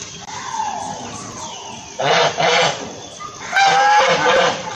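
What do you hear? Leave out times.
White domestic geese honking in bursts of rapid, repeated calls.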